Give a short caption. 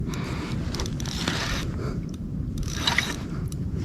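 Spinning reel being cranked, its gears whirring faintly in a run of uneven strokes as line is wound in on a hooked tuna that is not pulling against the drag, over a low rumble of wind and water.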